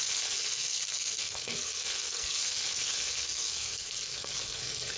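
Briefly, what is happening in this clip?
Hot cooking oil with fried cardamom seeds sizzling in a steel pot over a lowered flame, as a layer of drained boiled rice is tipped in from a plate.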